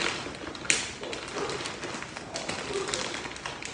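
Plastic mailer bag rustling and crinkling as it is handled and pulled open, with a sharp snap about a second in.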